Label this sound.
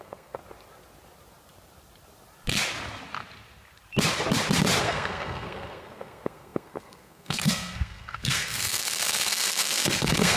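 fireworks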